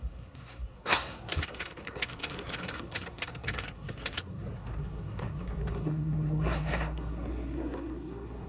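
Clicking and rattling of a purse's metal chain strap as the bag is handled and swung, with one sharp click about half a second in. A low steady hum rises under it in the second half.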